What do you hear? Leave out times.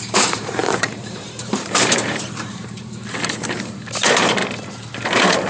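Clanks, bangs and scrapes of scrap items being shifted and set down on a metal diamond-plate trailer deck, about half a dozen sharp knocks spread out over a steady low hum.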